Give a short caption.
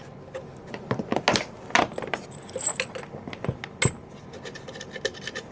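Irregular clicks and clatter of cable plugs being handled and pushed into a handheld spindle controller box, with a few sharper knocks.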